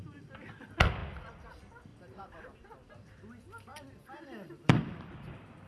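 A 6-inch aerial firework shell: the mortar's launch bang about a second in, then the shell bursting near the end, two sharp bangs about four seconds apart, each trailing off in a long echo.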